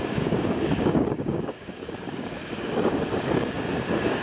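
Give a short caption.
Bobcat 863 skid steer's four-cylinder diesel engine running.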